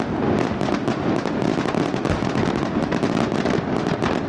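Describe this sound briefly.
Daytime fireworks display.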